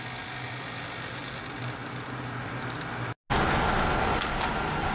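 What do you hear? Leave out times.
Small continuous-rotation hobby servo whirring steadily as it spins its horn.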